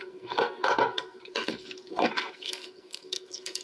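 Small sharp clicks and knocks from a screwdriver tightening wires into the screw terminals of a small timer relay module and from handling the board. They are loudest in the first two seconds and turn to lighter ticks after. A faint steady hum runs underneath.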